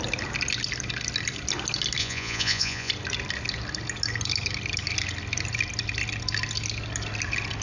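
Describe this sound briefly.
Water from a DIY plastic-bottle waterfall filter dripping and trickling through its holes into the aquarium below: a steady patter of many small drips and splashes.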